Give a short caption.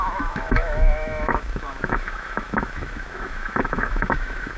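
Sea-Doo XP jetski moving slowly, with irregular knocks and slaps of water against its hull over a faint steady hum.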